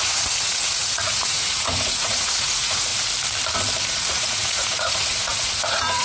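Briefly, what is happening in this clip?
Boneless beef rib meat sizzling as it fries in butter in a pan.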